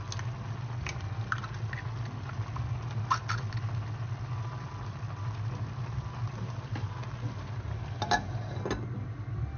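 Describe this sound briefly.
Instant ramen noodles and cabbage simmering in a small pot of water, with light clicks of chopsticks against the pot and an egg cracked open.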